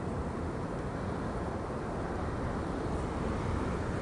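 Steady rushing outdoor noise with a low rumble.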